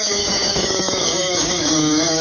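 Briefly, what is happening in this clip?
Milwaukee M12 FUEL 3-inch compact cut-off tool running in reverse, its abrasive wheel grinding into a metal square tube with a steady high whine.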